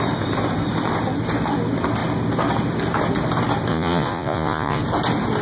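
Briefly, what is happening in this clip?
Steady low hum of the covered arena, with scattered light ticks.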